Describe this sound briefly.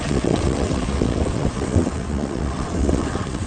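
Heavy construction machinery's diesel engine running steadily, with wind buffeting the microphone.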